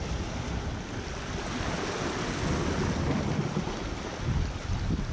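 Small waves surging and washing over shoreline rocks, with gusting wind buffeting the microphone as a low, uneven rumble under the hiss of the water.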